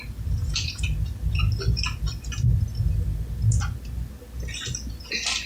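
Chewing of a mouthful of burger: faint, irregular wet mouth clicks, several a second, growing a little louder near the end.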